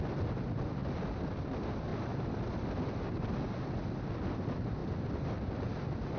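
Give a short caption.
Steady wind noise rushing over the microphone of a vehicle cruising at highway speed, with engine and road noise mixed in.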